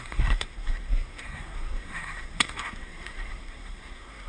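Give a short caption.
Low wind rumble on the microphone and water moving against a small boat's hull.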